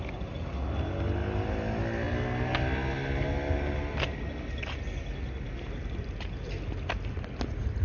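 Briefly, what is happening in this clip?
Outdoor town ambience.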